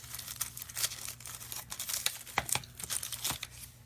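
Clear plastic packaging crinkling as hands handle and unwrap a scraper inside it, a run of small crackles with a few sharper ones about two and a half and three and a half seconds in.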